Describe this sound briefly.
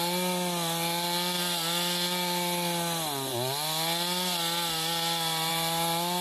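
Chainsaw running at high revs while cutting through timber for lumber.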